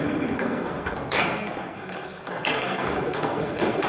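Table tennis rally: a few sharp clicks of the ball off rackets and bouncing on a Stiga table, the loudest just over a second in.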